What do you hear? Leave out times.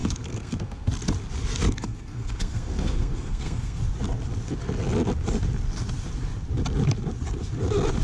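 Cardboard boxes and plastic-wrapped parts being handled and shuffled, with a steady low rumble of wind on the microphone.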